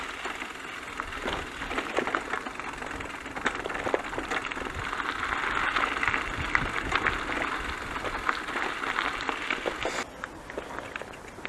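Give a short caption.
Bicycle tyres rolling over a rough gravel track: a steady crunching hiss with many small clicks and rattles from the bike.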